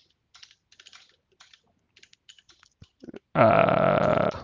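Computer keyboard typing: scattered, uneven key clicks as commands are typed into a text editor. A little past halfway, a louder steady, noisy sound lasts about a second, then the typing carries on.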